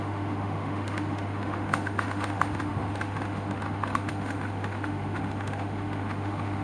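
Layers of a plastic Super Square One twisty puzzle being turned by hand: a scatter of light clicks and rattles as the pieces slide and catch, over a steady low electrical hum.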